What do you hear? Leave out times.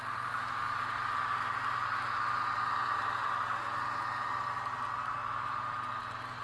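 Model freight train running on its track: a steady rolling of metal wheels on the rails with a thin motor whine.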